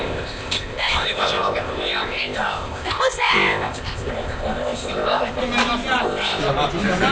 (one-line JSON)
{"title": "Genoa, Gran Ristoro", "date": "2001-03-01", "description": "very special food store in genova", "latitude": "44.41", "longitude": "8.93", "altitude": "20", "timezone": "Europe/Berlin"}